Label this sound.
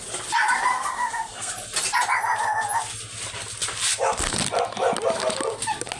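dog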